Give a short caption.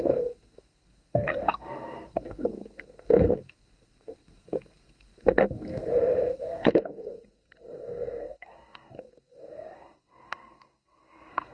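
A swimmer's breathing, heard muffled through the underwater camera.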